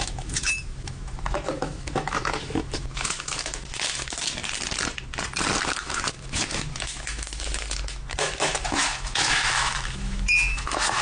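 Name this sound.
plastic bag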